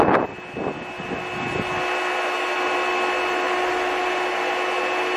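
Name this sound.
paint sprayer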